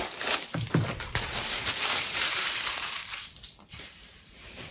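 Clear cellophane wrapping crinkling and crackling as it is pulled off a cardboard box and crumpled, dying away about four seconds in.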